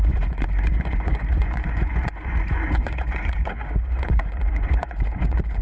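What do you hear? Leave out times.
Wind buffeting the microphone during a fast mountain bike ride on a dirt trail: a loud, constant low rumble, with many small knocks and rattles from the bike over rough ground.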